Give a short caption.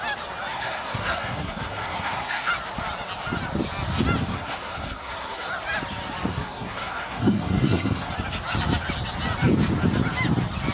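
A flock of snow geese calling continuously: a dense, overlapping chorus of short honks.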